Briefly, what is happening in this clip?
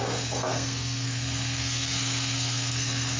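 Cauliflower sizzling in oil in a hot skillet, a steady hiss.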